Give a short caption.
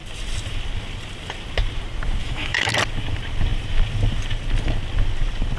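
Mountain bike rolling over rocky dirt singletrack: a steady rumble of tyres and wind, broken by four short sharp rattles as the bike knocks over rocks.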